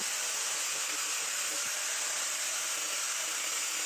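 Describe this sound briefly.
Handheld angle grinder fitted with a sanding disc, running steadily as it sands the wooden stool's legs and seat: a constant high whir with the scratch of the disc on the wood.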